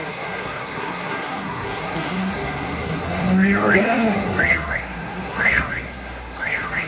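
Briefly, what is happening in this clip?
Lotus Elise engine revving up and dropping back several times as the car drives off, ending in a long steady climb in pitch.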